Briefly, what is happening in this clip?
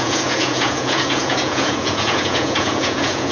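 Electric grinding mill (chakki) running steadily with a dense, rattling hiss as material is fed through its hopper.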